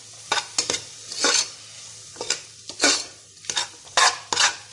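A spoon stirring and scraping a frying masala of tomato, onion and chilli in a metal pressure cooker, with short scrapes roughly twice a second over a faint sizzle.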